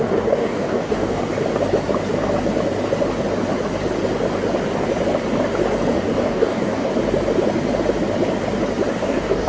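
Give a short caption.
Steady bubbling and running water from aquarium filtration and aeration, heard close to the tank.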